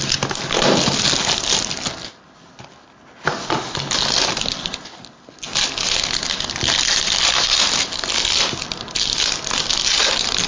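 A Topps Tier One trading-card box being opened and its foil pack wrapper torn open and crinkled by hand, in three bursts of rustling with short pauses between. The longest and loudest crinkling comes in the second half.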